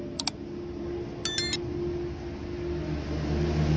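Broadcast TV drama soundtrack from a Samsung CRT TV's speaker, in a gap between lines of dialogue: a click, then a short high beep about one and a half seconds in, then a low rumble that builds near the end. The set, repaired for no picture and no sound, is now putting out sound.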